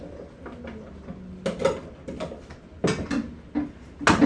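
Kitchen clatter of a plastic container and utensil knocking and tapping against a steel cooking pot while tomatoes are emptied in. The sharp knocks come in small groups, the loudest near the end.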